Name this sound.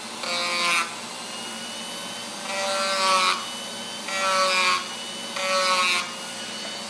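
rotary tool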